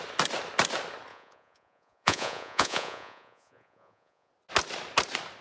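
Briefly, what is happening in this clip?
AR-15-style semi-automatic rifle fired in quick strings, about twenty shots in all in four groups with short pauses between them. Each sharp crack has an echo trailing after it.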